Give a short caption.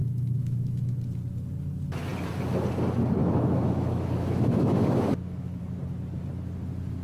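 Horror-film soundtrack.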